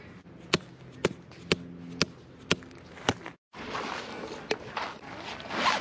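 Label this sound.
zipper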